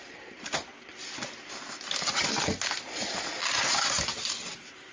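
Cardboard box flaps pulled open by hand, the cardboard scraping and rustling in several short bursts, with a light knock partway through.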